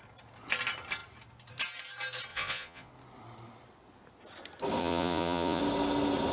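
Short metallic rattling and rasping of cable and hardware, then, about five seconds in, a motorised winch starts and runs steadily, hauling the cable that pulls the small aluminium boat up into the truck bed.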